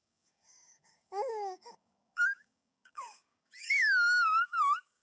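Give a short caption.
Baby babbling in short vocal bursts that rise and fall in pitch.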